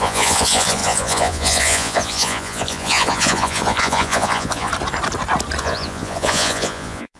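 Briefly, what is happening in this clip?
A dog digging and nosing in loose garden soil around a buried white root vegetable.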